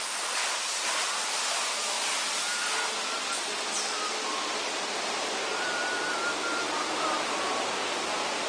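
Automatic tunnel car wash running on a car: a steady rush of water spray with the rotating nylon brushes scrubbing the body. Faint high whines waver in pitch over it now and then.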